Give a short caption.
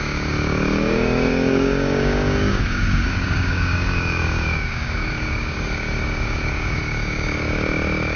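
Husaberg FS650's single-cylinder four-stroke engine under way on the road, its pitch climbing and dropping back several times as the bike accelerates and changes gear.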